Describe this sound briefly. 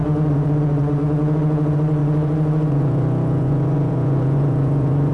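A 450-size quadcopter's four MultiStar 2212 920kv brushless motors spinning 12-inch carbon-fibre props, heard loud and close on the onboard camera as a steady multi-toned hum while it hovers.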